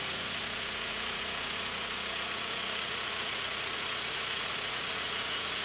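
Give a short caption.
Skil 12-volt brushless impact driver (ID6744A-00) on a 4 Ah battery, hammering steadily under heavy load against a hydraulic test rig, with a steady high whine.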